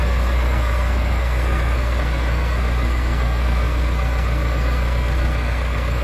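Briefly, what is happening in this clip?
John Deere backhoe loader's diesel engine running steadily while the loader and backhoe are worked.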